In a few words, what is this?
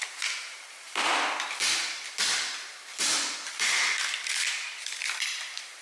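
kitchen utensils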